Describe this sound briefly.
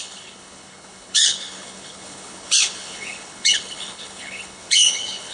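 Piapiac (black magpie) calling.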